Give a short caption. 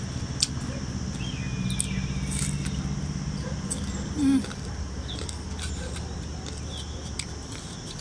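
Crisp bites and chewing of raw green mango slices, sharp crunches scattered irregularly throughout. A steady high insect drone and a few short bird chirps run underneath.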